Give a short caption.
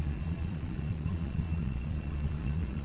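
Steady outdoor background noise.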